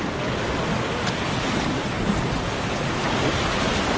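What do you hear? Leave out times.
Whitewater rushing over rocky creek drops and rapids, heard from a kayak running them, with wind noise on the microphone.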